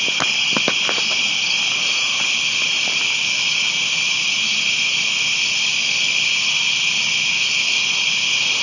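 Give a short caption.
Steady, high insect chorus, typical of crickets calling in the woods at night, unchanging throughout.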